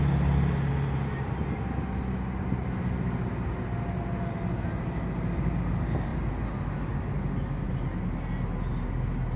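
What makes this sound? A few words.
car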